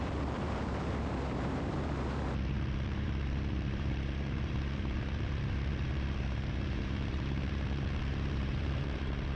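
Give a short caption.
De Havilland Tiger Moth biplane's engine and propeller running steadily in flight, with the rush of wind over the airframe.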